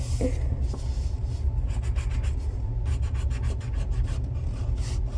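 Colored pencil scratching on paper in quick, repeated coloring strokes, over a steady low hum.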